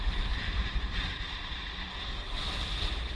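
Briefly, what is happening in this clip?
Wind rushing over the microphone of a moving vehicle on an open road.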